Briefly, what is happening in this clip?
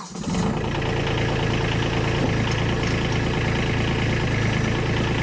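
Kubota compact tractor's diesel engine running steadily.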